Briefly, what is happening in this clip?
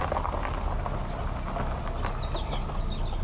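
Outdoor ambience dominated by a steady low rumble of wind on the microphone.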